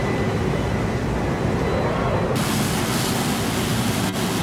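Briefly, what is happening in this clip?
Steady industrial din of a car body-shop line with robotic spot welders and machinery running.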